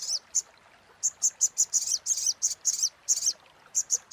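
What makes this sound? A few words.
sunbird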